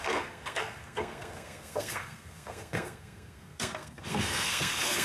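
Footsteps and light knocks, then a sharp click about three and a half seconds in, followed by a wooden cabinet drawer being slid open with a long, even rubbing noise near the end.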